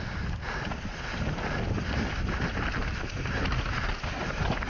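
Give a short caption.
Mountain bike riding fast down a rocky dirt trail, with wind buffeting the microphone, the knobby tyres crunching over dirt and stones, and frequent knocks and rattles from the bike over bumps.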